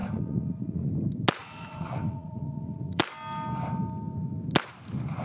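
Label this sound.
revolver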